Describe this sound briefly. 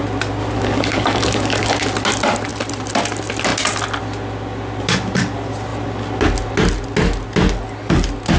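Vacuum cleaner motor running steadily.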